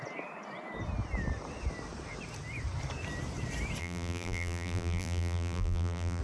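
Birds singing in short, quick, wavering chirps. From about half a second in, a rumble of wind buffeting the microphone sets in and grows louder than the birds.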